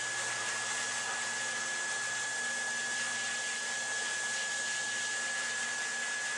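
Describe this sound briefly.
Dog grooming dryer blowing steadily: a constant rushing air noise with a steady high motor whine.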